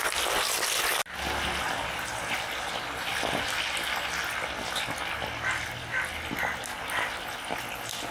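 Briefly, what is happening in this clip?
Masala-coated leather jacket fish pieces deep-frying in a large pan of hot oil: a steady, loud sizzle and bubbling.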